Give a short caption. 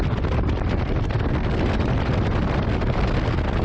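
Steady wind noise over the microphone of a bass boat running at top speed, about 75 mph, with its Mercury Pro XS outboard held near 5,750 rpm underneath.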